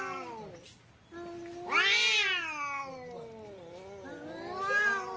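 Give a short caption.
Two domestic cats yowling at each other face to face in a territorial standoff with a visiting cat, the warning before a fight.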